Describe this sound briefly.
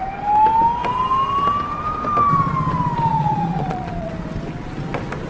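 A siren wails over steady rain and wet-road traffic noise.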